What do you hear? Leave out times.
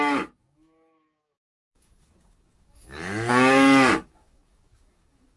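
A cow mooing over and over.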